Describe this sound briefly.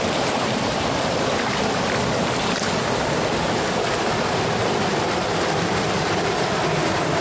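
Steady rush of a shallow woodland stream running over shale and a small rocky cascade.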